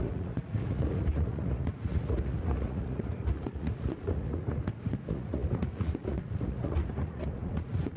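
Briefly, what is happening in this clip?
Large starmine fireworks barrage.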